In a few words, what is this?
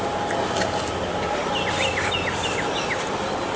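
bird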